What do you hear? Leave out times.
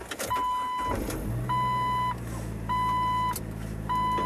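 Jeep Wrangler TJ started with the key: clicks of keys and ignition.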